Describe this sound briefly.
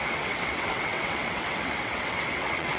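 Soft rain falling steadily: an even hiss with no separate drops or changes standing out.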